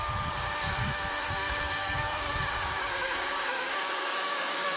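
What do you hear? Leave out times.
Oregon CS300 battery-powered chainsaw cutting a log on a nearly flat battery.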